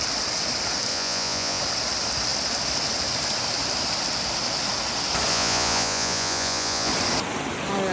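A mountain creek rushing over rocks below a small waterfall: a steady rush of water, a little louder from about five seconds in.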